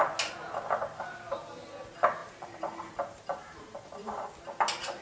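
A hand mixing a dry, crumbly mix of roasted besan flour, powdered sugar and nuts in a glass bowl: a soft rustling of the flour with irregular clicks and knocks against the glass.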